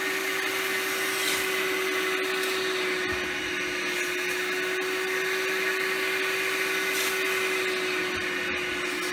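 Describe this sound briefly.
Rug Doctor carpet shampooer running steadily, its upholstery hand tool sucking rinse water out of a cloth truck seat. The motor gives a constant whine over a steady rush of suction.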